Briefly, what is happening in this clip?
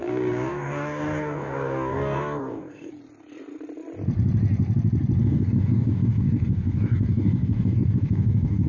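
Dirt bike engine revved hard again and again, its pitch rising and falling with the throttle, as the bike is worked up a steep grassy hill climb.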